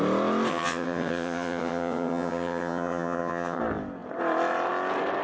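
Car engine revving hard under full acceleration, its pitch climbing steadily. The pitch drops abruptly at a gear change a little under three and a half seconds in, then climbs again in the next gear.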